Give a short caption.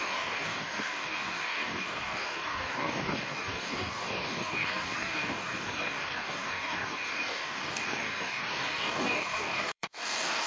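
Jet airliner engines.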